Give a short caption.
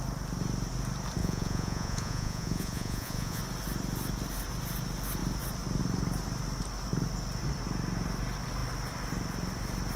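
A young cat purring faintly while being stroked, a low steady rumble, with a thin high-pitched whine running under it.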